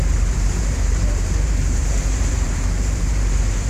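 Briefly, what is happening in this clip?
Wind rumbling on the microphone over a steady hiss of water, as recorded out on open water.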